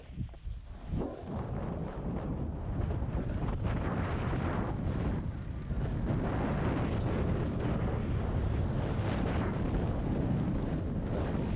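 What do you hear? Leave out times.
Wind buffeting the microphone during a fast descent on a groomed ski slope, mixed with the hiss and scrape of the board or skis sliding over packed snow.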